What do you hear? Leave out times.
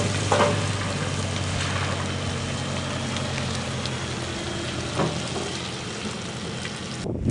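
Steady flight-line machinery noise: a low engine hum under a hiss.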